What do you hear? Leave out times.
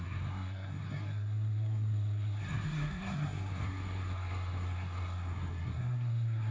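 Triumph Speed Triple 1050's three-cylinder engine under hard riding.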